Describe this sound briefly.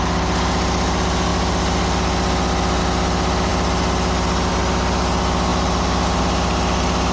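MEP-003A military generator set's Onan diesel engine running steadily on its warm-up run after an oil change.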